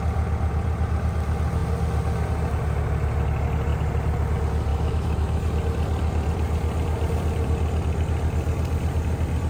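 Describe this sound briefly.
Tractor diesel engine running steadily under load as it belt-drives a crop thresher, with the thresher drum's steady hum over the engine note.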